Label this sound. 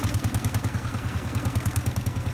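tractor engine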